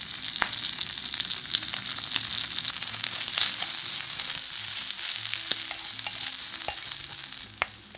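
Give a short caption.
Yukhoe (beef tartare) fried rice sizzling in a hot pan as two wooden spatulas stir and toss it, with scattered clicks and scrapes.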